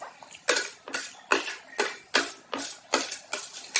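Close-miked chewing of a mouthful of food, in steady rhythmic chews about two and a half a second, starting a little under a second in.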